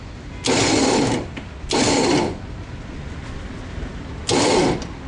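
Small electric winch motor run in three short bursts from its wired remote, reeling in cable to pull the motorcycle into place; the last burst is the shortest.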